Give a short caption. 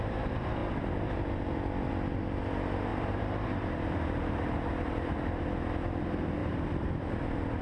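Suzuki DR-Z400 dual-sport motorcycle's single-cylinder four-stroke engine running at steady cruising speed, heard from a helmet-mounted camera along with wind and road noise.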